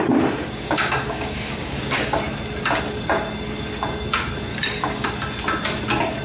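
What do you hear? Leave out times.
Stripped Cummins 5.9 engine block turning over on its stand.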